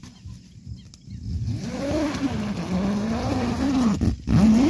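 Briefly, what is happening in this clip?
Domestic cat yowling.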